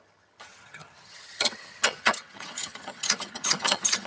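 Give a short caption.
Metal tools and parts clinking and clattering as they are handled.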